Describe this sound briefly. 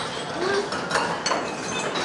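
Ladles and utensils clinking against metal pots and ceramic bowls at a busy noodle-stall cooking station, many sharp clinks over a steady kitchen clatter.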